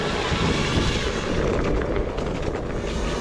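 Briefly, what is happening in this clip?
Wind rushing over the microphone and a tyre rolling over wet gravel as a one-wheeled electric board rides a trail.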